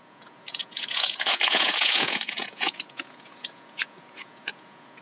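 Trading cards sliding and flicking against one another as a stack is sorted by hand: a dense rustle for about a second and a half, starting about a second in, then a few scattered light clicks.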